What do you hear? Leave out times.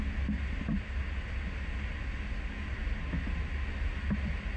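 Steady low rumble of a cruise ship under way at sea, heard from a stern balcony.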